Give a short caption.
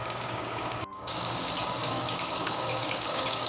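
Pork leg deep-frying in hot oil: a steady sizzle with dense crackling as the skin blisters and crisps, over a low steady hum.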